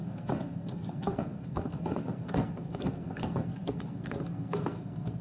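Roasted tomatoes and serrano chiles being mashed in a glass bowl: irregular knocks and clicks of the masher against the bowl, a few a second, over a steady low hum.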